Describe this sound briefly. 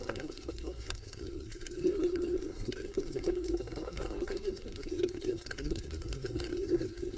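Moving water heard from below the surface: a muffled, steady wash with an unchanging low hum underneath and occasional low rumbles.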